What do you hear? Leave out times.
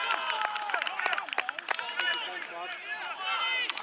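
Shouting and calling voices of rugby league players and touchline spectators during play, too distant or overlapping to make out words.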